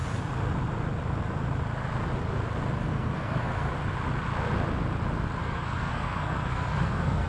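Motorcycle running steadily at road speed: a low engine rumble under rushing wind noise, with highway traffic alongside.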